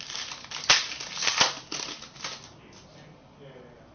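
Hockey trading cards being flicked through by hand: a quick run of light clicks and snaps, with two sharper snaps about a second and one and a half seconds in.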